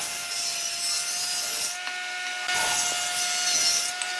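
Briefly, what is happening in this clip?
Table saw running with a steady whine while it rips wooden boards, the cutting noise rising and falling as each piece is fed through the blade.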